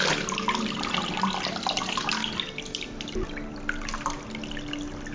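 Water poured from a cup over a small dog standing in a bathtub: splashing and dripping, loudest in a burst of pouring right at the start and then in small irregular splashes.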